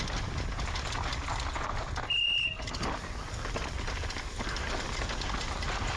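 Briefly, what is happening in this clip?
Mountain bike ridden fast down a rough downhill track on an onboard camera: constant wind rumble on the microphone, with the bike and tyres rattling over the ground.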